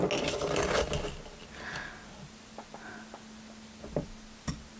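A small metal spoon scooping washing-soda powder from its container, with about a second of scraping and rustling, then a few light clicks and taps.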